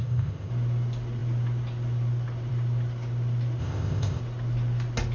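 A few scattered computer mouse and keyboard clicks, with a close pair near the end, over a steady low hum.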